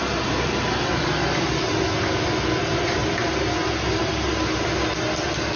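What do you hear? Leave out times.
Dough sticks deep-frying in a large wok of hot oil on a burner: a steady sizzle with the burner's steady rush underneath.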